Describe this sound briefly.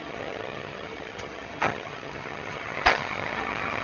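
Nine-spindle CNC H-beam drilling machine at work.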